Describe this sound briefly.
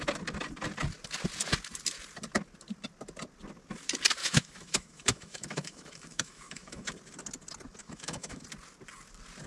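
Small clicks, taps and rustling from hands and a tool working wires inside an open electrical breaker panel, landing stripped conductors on the breakers and bars.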